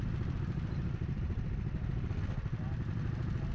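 Go-kart engine idling close up, a steady, rapid low pulsing with no revving, with the engines of the karts queued alongside running too.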